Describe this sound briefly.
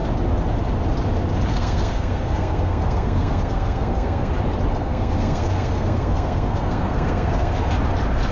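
Dennis Dart single-deck bus on the move: a steady low engine drone under even road noise.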